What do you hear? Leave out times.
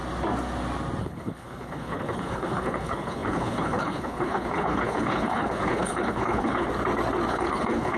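Case CX160 hydraulic excavator's diesel engine running steadily at idle.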